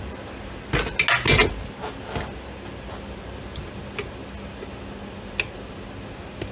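A quick cluster of sharp clicks and taps about half a second in, then a few faint single ticks: a soldering iron tip working against a circuit board while desoldering the remains of a blown fuse.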